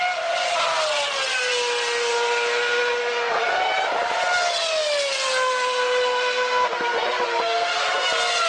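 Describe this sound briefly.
2008 Formula One cars with 2.4-litre V8 engines running at high revs through Bridge corner, one after another. Each engine's high-pitched note falls in pitch as the car goes past, and the passes overlap so the sound never stops.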